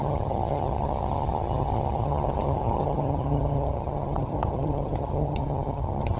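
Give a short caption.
Riding noise from a bicycle on city tarmac.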